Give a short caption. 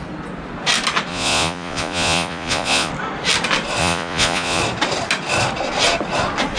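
Green silver birch being turned on a foot-powered pole lathe.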